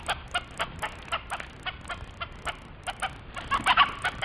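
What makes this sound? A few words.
chicken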